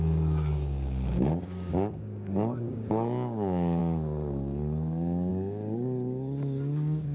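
Rally car engine revving hard: the revs climb sharply four times in quick succession, then settle into one long note that sinks and climbs again as the car drives on.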